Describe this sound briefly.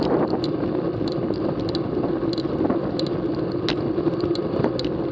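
Racing bicycle rolling fast on asphalt: a steady rumble of tyre and road noise and frame vibration, with scattered light clicks and rattles.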